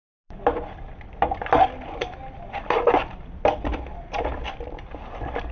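Metal spoon stirring a pot of leafy afang soup, knocking and scraping against the side of the pot in irregular clatters every half second or so, starting about half a second in.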